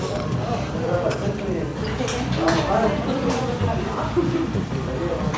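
Indistinct chatter of several people talking in a restaurant, with a few short clicks or clinks; the loudest one comes near the end.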